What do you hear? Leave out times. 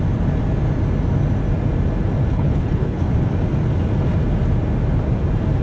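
Airbus A320 flight deck on approach: a steady low rumble of airflow and engines, with a faint steady whine above it.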